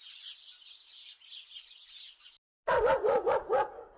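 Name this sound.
sparrow, dog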